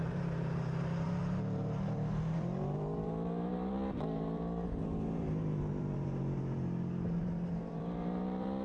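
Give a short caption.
Aprilia Tuono V4 1100's V4 engine under way, climbing in pitch as it accelerates and dropping sharply at gear changes. It falls back off the throttle and through quick runs of stepped downshifts into the bends.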